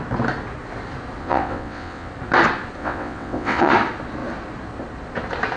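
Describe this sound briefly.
Cardboard packaging being handled: a string of sharp knocks and scrapes as box flaps and a cardboard insert are folded back.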